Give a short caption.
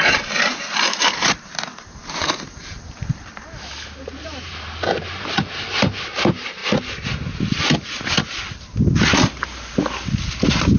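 Shovel mixing wet cement mortar in a steel wheelbarrow. The blade scrapes and knocks against the tray at an irregular pace, with the wet mix slapping and grinding.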